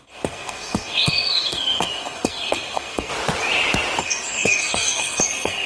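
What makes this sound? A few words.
horse hooves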